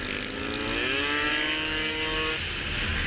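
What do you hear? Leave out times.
Piaggio SKR two-stroke racing scooter engine revving hard, its pitch repeatedly climbing as it accelerates and dropping away as it backs off.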